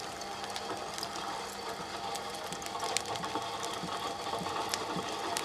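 Homemade rotisserie drive turning: a wooden cable-spool wheel and spoked belt pulley rotating on their shaft, with irregular light clicks and ticks from the mechanism.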